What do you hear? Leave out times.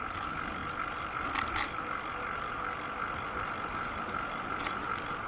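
Steady hum and rumble of a bicycle being ridden along a paved path, with a few sharp clicks or knocks, three in all, spread through the ride.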